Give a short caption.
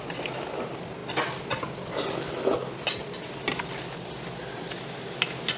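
Metal chopsticks clinking and scraping against stainless steel noodle bowls while eating, in scattered irregular clicks over a steady low hum.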